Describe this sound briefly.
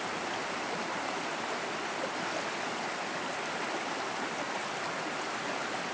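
A shallow, rocky mountain creek running over riffles.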